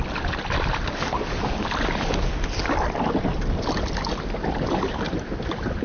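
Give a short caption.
Wind buffeting the microphone and lake water slapping against the side of a wooden rowing boat, with a hooked brown trout splashing at the surface beside the boat.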